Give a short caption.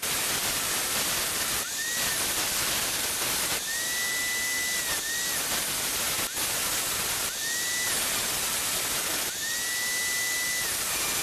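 Angle grinder clamped to a bench as a disc sander, running with a wooden board pressed against its sanding disc: a steady motor whine over the hiss of sanding, the pitch sagging as the wood bears on the disc.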